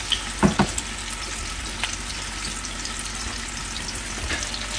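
Floured chuck roast searing on a bed of onions in hot grease in a skillet: a faint, steady sizzle, with two short knocks a little under a second in.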